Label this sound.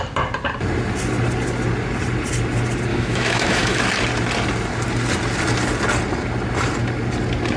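cooking pot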